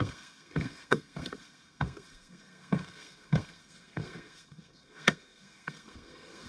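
Footsteps of a hiker walking on a trail, a steady series of crunching steps about one to two a second, the loudest about four and a half seconds in, after which the steps grow faint.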